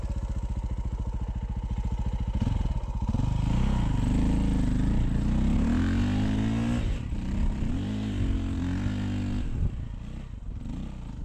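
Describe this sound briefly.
Dirt bike engine revving up and down repeatedly as the throttle is worked over rough ground.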